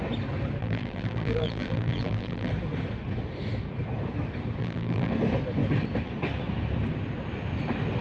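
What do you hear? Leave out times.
Long-distance passenger train running, heard from the side of a moving coach: a steady rolling rumble with irregular clickety-clack of wheels over rail joints and crossings.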